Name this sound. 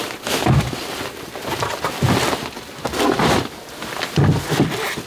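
backpack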